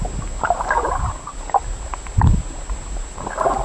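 Muffled water sloshing and gurgling heard through a camera held just below the surface, over a low rumble. There is one heavy thump about two and a half seconds in.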